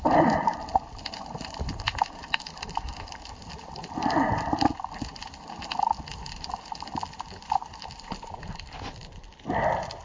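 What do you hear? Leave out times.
Underwater sound picked up by a snorkeler's camera: muffled water gurgling and swishing.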